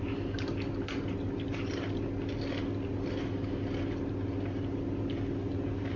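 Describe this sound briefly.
Wasabi-flavoured potato crisps being bitten and chewed, with small crunches scattered throughout, over a steady low hum.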